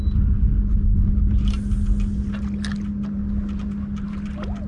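Steady hum of the kayak's Minn Kota electric trolling motor, under a low rumble that eases off after the first couple of seconds, with scattered light ticks.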